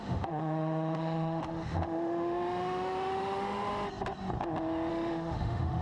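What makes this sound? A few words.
car engine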